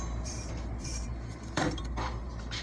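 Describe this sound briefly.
Metal parts and tools of a water pump motor clinking as they are handled.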